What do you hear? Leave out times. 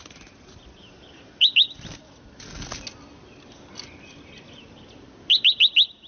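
Red-whiskered bulbul calling in a cage.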